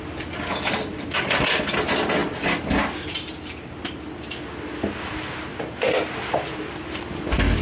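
Handling noise from a handheld camera: scattered clicks, rustles and knocks, with a loud thump about seven and a half seconds in. Underneath runs a faint steady low hum.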